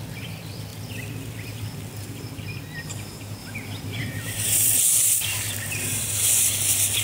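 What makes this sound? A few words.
footsteps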